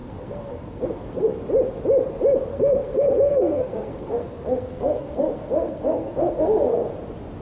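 Owl hooting: a faint, quick run of short hoots, about three a second, lasting some six seconds.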